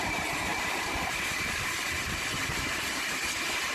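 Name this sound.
steam train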